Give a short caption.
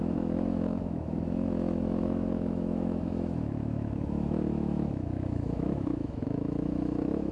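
Dirt bike engine being ridden on a rough trail, its pitch rising and falling with throttle and gear changes.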